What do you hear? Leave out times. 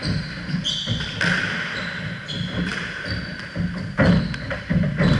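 A squash rally: the ball smacks off rackets and the court walls in quick irregular knocks, mixed with short high squeaks of court shoes on the wooden floor.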